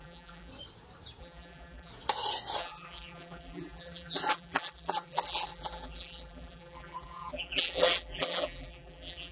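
Metal ladle clinking and scraping against a ceramic plate as it turns stir-fried cabbage: short clinks about one and a half seconds in, several more mid-way and a cluster near the end.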